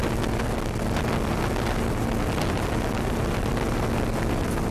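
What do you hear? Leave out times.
Motor scooter engine running loudly and steadily while riding, with wind rushing over the microphone.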